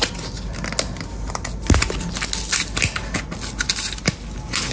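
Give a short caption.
Crinkling and tearing of small packaging, as of a button-cell battery blister pack being opened, with irregular sharp clicks.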